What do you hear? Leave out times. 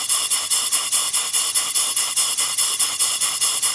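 Antique horizontal model steam engine, circa late 1800s to early 1900s, running on compressed air.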